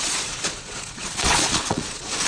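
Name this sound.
cloth rustling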